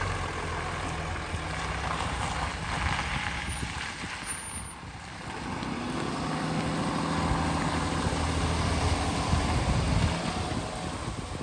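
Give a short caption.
Ram 3500 pickup with a Cummins diesel, carrying a truck camper, driving past on a wet gravel road: the engine runs steadily under the noise of tyres on gravel and water.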